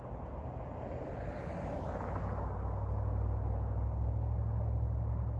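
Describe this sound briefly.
Street traffic.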